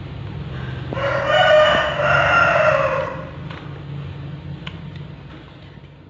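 A rooster crowing once, a pitched call of about two seconds that starts about a second in, over a low steady hum.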